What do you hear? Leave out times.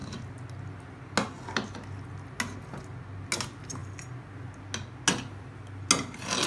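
A metal spatula stirring thick chicken curry in a large metal pot: irregular clinks and scrapes against the pot's side and bottom. A steady low hum runs underneath.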